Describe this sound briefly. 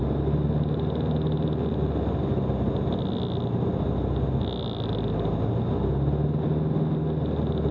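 A Van's RV light aircraft's piston engine and propeller drone steadily in formation cruise, with rushing airflow noise.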